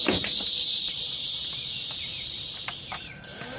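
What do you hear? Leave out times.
Steady, high-pitched insect buzzing.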